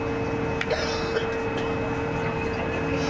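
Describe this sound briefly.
SeaBus passenger ferry's engines running underway: a steady drone with a constant hum and a high whine on top.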